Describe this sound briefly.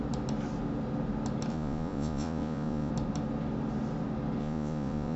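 Computer mouse clicking.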